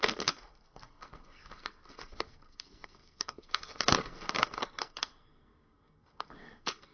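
Resealable plastic popcorn bag being pulled open and handled: crinkling and tearing as the seal comes apart, densest around the middle, then quiet for about a second near the end.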